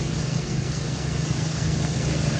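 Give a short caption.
A motor engine running steadily, a low even hum, over a constant outdoor hiss.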